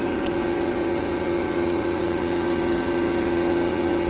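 Steady electrical hum made of several fixed tones that do not change.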